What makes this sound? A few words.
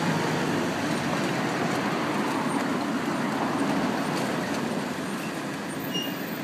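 wheelchair wheels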